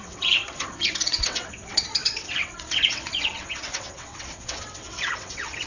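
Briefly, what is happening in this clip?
A flock of budgerigars chirping and chattering: short, high chirps coming in quick clusters throughout.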